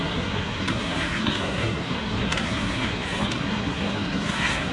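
A fast-flowing river rushing steadily, with a few light clinks of a ladle against a metal cooking pot.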